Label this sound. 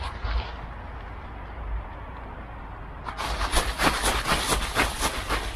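leaf rustling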